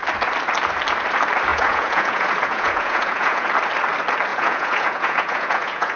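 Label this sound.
audience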